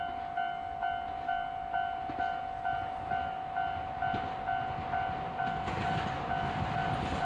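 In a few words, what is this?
crossing bell, train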